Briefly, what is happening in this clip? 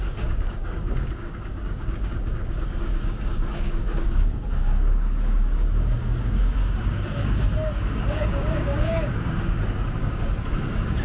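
KSRTC bus's diesel engine running as the bus drives, a deep steady rumble heard from inside the cabin by the open door, with voices in the background.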